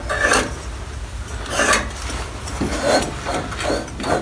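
Flywheel of a Briggs & Stratton V-twin engine turned by hand with the spark plugs out, giving a string of short, irregular rasping scrapes: a sign that the refitted ring gear is still rubbing somewhere.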